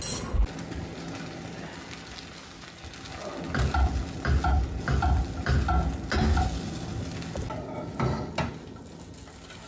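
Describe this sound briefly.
Beaten eggs sizzling as they scramble in a frying pan over a gas burner, with a spatula stirring and scraping through them.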